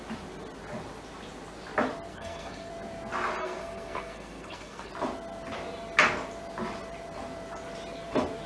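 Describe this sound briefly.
A wooden spatula stirring white peas into thick masala in a non-stick frying pan, with irregular knocks and scrapes against the pan.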